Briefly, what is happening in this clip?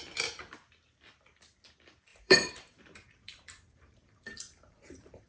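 Chopsticks and metal spoons clicking and scraping against ceramic bowls and a pan during a meal, in scattered short knocks.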